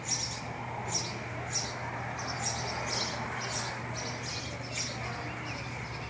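A small bird chirping over and over, short high chirps coming about once or twice a second, over a steady low hum.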